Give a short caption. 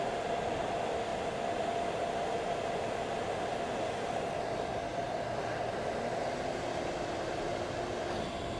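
Hair dryer running steadily with a steady hum tone through its rush of air, blowing on a laptop's brushless blower fan to spin it.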